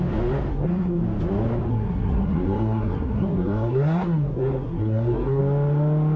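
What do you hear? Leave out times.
Turbocharged Nissan Silvia S15 engine heard from inside the cabin, revving up and dropping back over and over as it is driven hard through a drift run.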